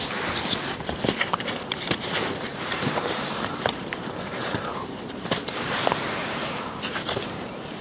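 Bean plants rustling, with scattered small clicks and snaps, as beans are picked by hand and a crow pulls at the leaves beside them.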